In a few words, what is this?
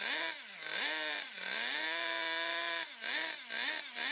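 RC nitro engine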